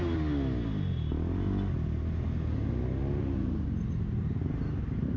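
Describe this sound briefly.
KTM Adventure motorcycle engine running through a Yoshimura R77 full-system exhaust.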